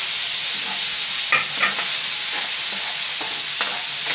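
Onion, garlic and tomato sizzling steadily in hot oil in an aluminium wok, with a metal ladle stirring and scraping, giving a few short clinks against the pan.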